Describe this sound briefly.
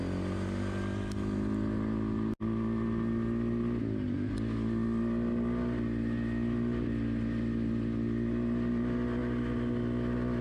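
Yamaha 350 sport quad engine running under way on a dirt trail, its pitch dropping and climbing again several times as the throttle is eased and reopened.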